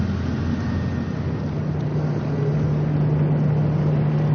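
A formation of military helicopters (AH-64 Apache, AS565 Panther, EC725 Caracal and AS332 Super Puma) flying over, with rotor and turbine noise droning continuously. A steady low hum comes in about two seconds in, and the noise grows a little louder as they come closer.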